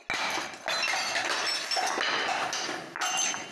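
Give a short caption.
Glass bottles packed with water beads tumbling down stone stairs, clattering and clinking against the steps and against other bottles, with glass breaking and loose beads scattering down the steps. It comes in several bursts with brief silences between them.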